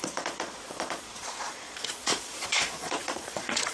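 Scattered light clicks, taps and scuffs from rubber boots stepping on a concrete floor and from handling, with the loudest a little under three seconds in.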